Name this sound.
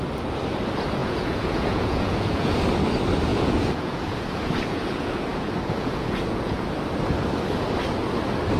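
surf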